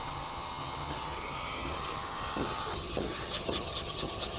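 Electric microneedling pen running with a faint, steady buzz; its sound changes about three seconds in.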